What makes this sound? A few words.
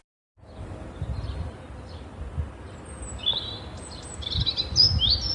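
bird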